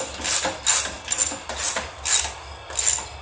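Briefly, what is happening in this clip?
Hand socket ratchet clicking in a quick series of strokes, running bolts down on the engine.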